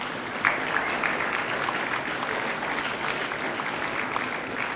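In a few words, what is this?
applause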